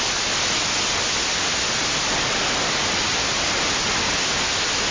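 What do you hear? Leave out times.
Loud, steady static hiss, even throughout and strongest in the high pitches, with no street sounds standing out from it.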